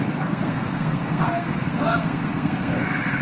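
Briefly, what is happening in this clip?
Indistinct chatter of several people over a steady low engine rumble.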